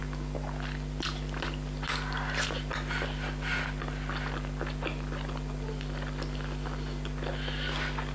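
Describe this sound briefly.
A person chewing a mouthful of food close to the microphone with the mouth closed.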